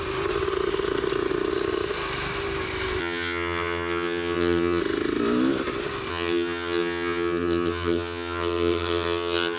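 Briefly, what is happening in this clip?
Royal Enfield Himalayan's 411 cc single-cylinder engine running on an off-road trail ride, its revs rising and falling with the throttle. Clatter from the bike over rough ground mixes in.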